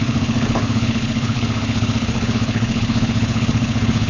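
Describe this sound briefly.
KTM SX-F dirt bike's single-cylinder four-stroke engine firing up on its first start after a rebuild. It catches straight away and runs at a fast idle.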